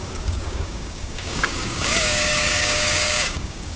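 A small power drill briefly running a thin bit into wood through a metal keyhole hanger plate, starting about halfway in and stopping after about a second and a half. It is a faint, steady whine with hiss that rises slightly as it spins up.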